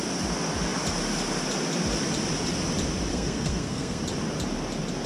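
Surf breaking and washing on a cobble beach: a steady rushing noise, with wind buffeting the microphone in uneven low rumbles.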